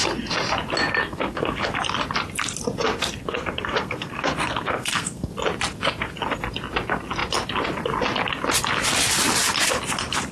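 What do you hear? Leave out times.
Close-miked, wet chewing and mouth sounds of someone eating spicy stewed noodles, enoki mushrooms and fish cakes, full of small clicks and smacks.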